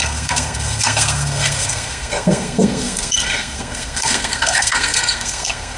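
Irregular light clicks, scrapes and rattles of a carburetor's hoses, linkage and fittings being worked loose by hand on a Ford straight-six, with a couple of dull knocks about two and a half seconds in. A low hum fades out about one and a half seconds in.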